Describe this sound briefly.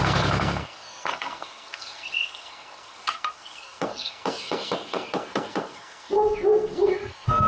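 A toy tractor's engine sound runs and cuts off.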